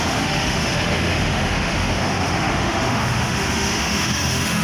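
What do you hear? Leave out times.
Road traffic passing: a steady rush of tyre and engine noise from vehicles driving by.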